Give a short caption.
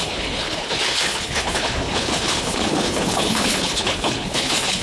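Train wheels running at speed on the rails, heard from an open coach window: a steady clickety-clack over the rail joints with rushing running noise.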